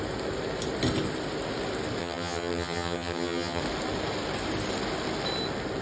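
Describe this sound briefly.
Manchurian balls in a thick sauce sizzling steadily in a steel frying pan over low heat.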